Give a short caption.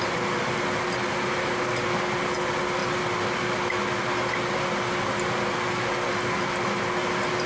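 Steady room tone: a low, even hum and hiss.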